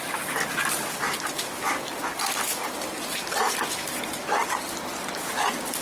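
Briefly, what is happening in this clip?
Boerboel puppies playing on leaf-strewn ground.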